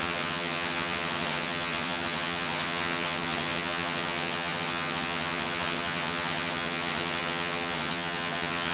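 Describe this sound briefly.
Steady in-flight aircraft cabin noise: a constant engine drone with a low hum under a broad rush of air, not changing at all.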